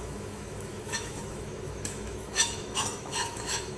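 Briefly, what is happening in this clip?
Metal spoon scraping and clinking against a metal kadhai and steel plate in a string of irregular light clinks and scrapes, as freshly cooked khoa is scraped out of the pan onto the plate.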